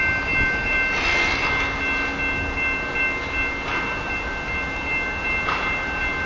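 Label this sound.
freight train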